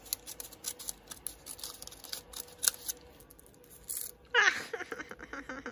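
Paper packaging being cut with scissors and handled, a run of small snips, crinkles and clicks. About two-thirds through, a louder squeaky sound with a falling then wavering pitch takes over for about two seconds.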